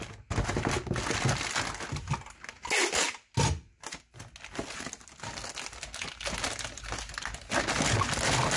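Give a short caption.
A plastic poly mailer bag crinkling as it is handled, with packing tape pulled off the roll and torn several times to tape the bag's adhesive flap and corners shut.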